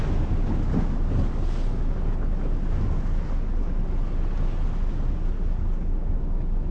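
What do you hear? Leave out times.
Wind buffeting the microphone on the deck of a sightseeing icebreaker under way, over a steady low rumble of the ship and rushing sea water.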